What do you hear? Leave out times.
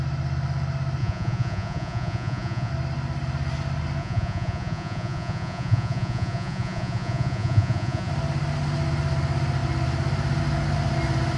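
Canadian National diesel freight locomotives approaching at the head of a loaded grain train: a steady low engine rumble that grows gradually louder as they draw near.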